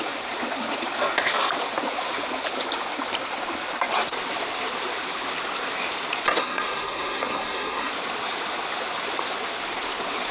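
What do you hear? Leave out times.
Steady rushing of a flowing stream.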